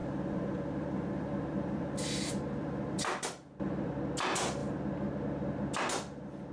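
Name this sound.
nail gun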